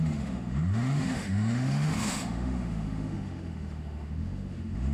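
Off-road vehicle's engine revving in short repeated bursts, three in the first two seconds, then running lower and steadier, with one more rev near the end.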